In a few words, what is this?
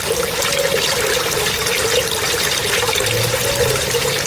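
water feature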